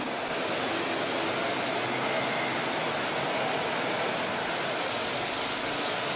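Go-karts running laps on an indoor track: a steady, unbroken engine drone.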